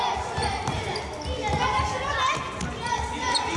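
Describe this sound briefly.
Futsal ball being kicked and bouncing on a sports-hall court during play, with overlapping shouts from young players and spectators, echoing in the large hall.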